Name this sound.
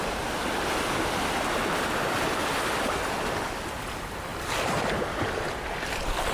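waves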